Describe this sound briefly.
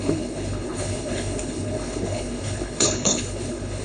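Metal knife and fork clinking and scraping against glass plates in scattered sharp clicks.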